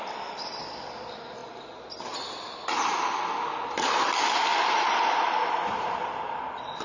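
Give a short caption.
A frontenis rally.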